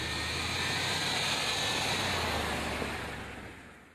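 Range Rover Sport SUV driving past, engine and tyre noise swelling to a peak about two seconds in, then fading out near the end.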